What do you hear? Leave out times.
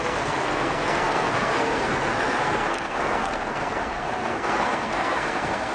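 Heavy rain falling on a car's roof and windows, heard from inside the car.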